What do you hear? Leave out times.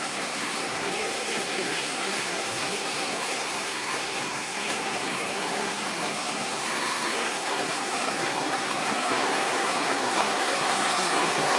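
Model railway trains running: the steady whirr of small electric locomotive motors and the rattle of wheels on the rails.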